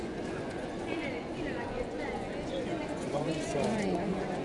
Brugge, België - Guided tour of Bruges
Guided tour of the Brugge city near the Mozarthuys. Very much tourists and a lot of guides showing the way with colourful umbrellas.